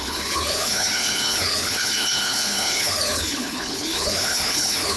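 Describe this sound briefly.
Haas CL-1 CNC lathe running through a program without a part: its motor drives whine, the pitch ramping up and down over and over as the axes traverse the gang-tool plate and the speed changes.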